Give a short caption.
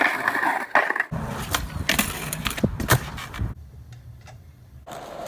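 Skateboard on concrete: wheels rolling, with many sharp clacks of the tail popping and the board landing, and stretches of scraping as the board grinds and slides on ledges.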